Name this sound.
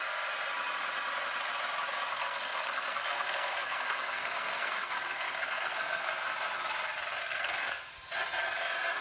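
power tool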